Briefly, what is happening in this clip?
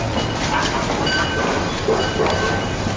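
A dog making short high calls, mixed with many sharp clicks and taps.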